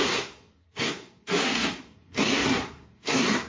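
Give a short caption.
Cordless drill running against a wall.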